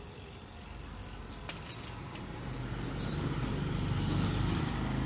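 A motor vehicle's engine running and growing louder, as if passing close by, with a few light metallic clicks over it.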